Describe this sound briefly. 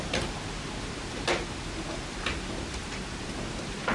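A cat biting and chewing fresh cat grass: sharp, irregular snapping clicks, about eight in all.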